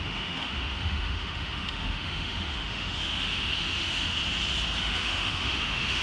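Gusty storm wind buffeting the microphone with a low rumble, under a steady high-pitched hiss that swells slightly midway.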